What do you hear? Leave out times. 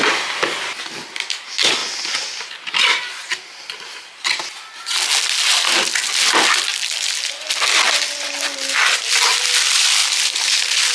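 Unboxing a camera lens: the cardboard box being handled and its flaps opened, with sharp clicks and rustles.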